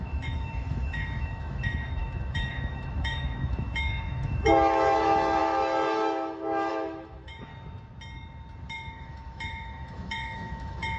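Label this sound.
freight train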